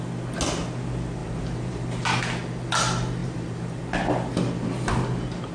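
Light clicks and taps of small metal air-rifle parts being handled and set down on a table, about five scattered over a few seconds, over a faint steady hum.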